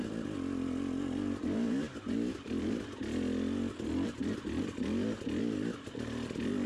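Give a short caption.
KTM dirt bike engine riding a rocky forest single track, its pitch rising and falling constantly with the throttle, over frequent knocks and clatter from the bike bouncing over rocks.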